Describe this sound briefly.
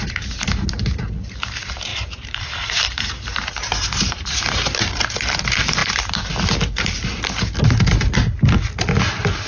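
Origami paper rustling and crinkling under the fingers as flaps are folded, tucked and pressed flat, in irregular short crackles and scrapes.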